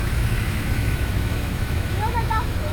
Walking in a small alley, Traffic Sound, Hot weather, Air conditioning, sound
Taipei City, Taiwan